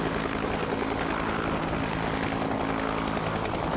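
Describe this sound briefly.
Propeller engines of a DC-3-type twin-engine transport aircraft running loud and steady at high power through its takeoff and climb-out.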